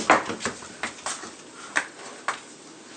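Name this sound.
pony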